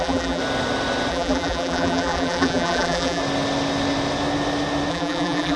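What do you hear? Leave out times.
Twin-engine radio-controlled plane's motors and propellers in flight, heard from the onboard camera: a steady hum and whine over a rush of air, its pitch dropping and rising in small steps several times.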